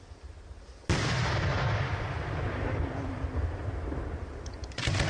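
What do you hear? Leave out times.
Fireworks going off.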